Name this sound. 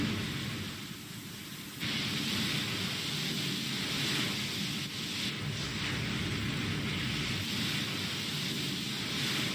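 noise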